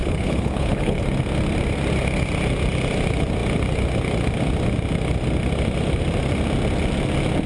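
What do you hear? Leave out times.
Racing kart's engine running continuously at speed, picked up by a camera mounted on the kart itself. The sound is loud and steady, mostly a dense rushing noise with little clear pitch, and it has no breaks.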